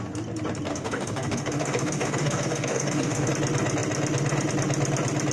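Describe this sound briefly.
Merritt sewing machine driven by its electric motor, running up to speed with a loud, fast rattling clatter.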